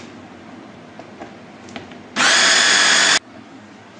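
Small electric food processor motor running in one short pulse of about a second, grinding cauliflower, cheese, flour and egg into a fritter batter; it starts about halfway through and cuts off sharply. A few light clicks come before it.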